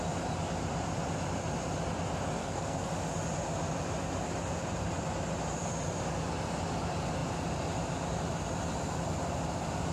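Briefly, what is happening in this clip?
Steady mechanical rumble with a constant low hum, unchanging throughout.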